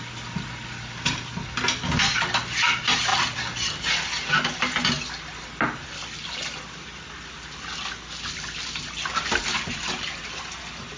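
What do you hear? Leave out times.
Dishes being washed by hand in a stainless steel sink: plates and cutlery clinking against each other and the sink, over running water.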